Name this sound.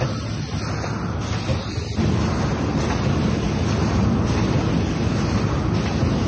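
gas burner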